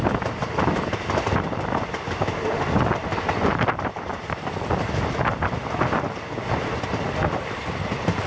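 A moving passenger train coach, heard from outside its window: steel wheels running on the rails with a steady rumble and frequent irregular clicks and clatter.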